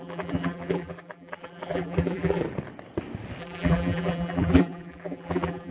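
Fireworks going off: a rapid, irregular series of sharp bangs and pops, with a stretch of hissing crackle in the middle and the loudest bang near the end.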